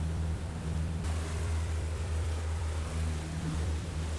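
Boat engine running at a steady speed with a low, even drone, while water rushes along the hull as the boat runs across open water.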